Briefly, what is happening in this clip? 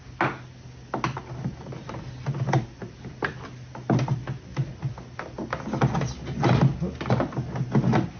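Scattered clicks and knocks of a plastic interior trim panel being lined up and pressed back onto a Toyota RAV4's tailgate.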